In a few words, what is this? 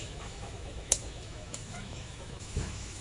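rooster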